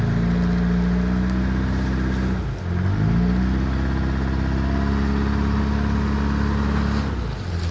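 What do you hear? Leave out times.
Diesel engine of heavy logging equipment running close by under load, its speed dropping and picking back up several times.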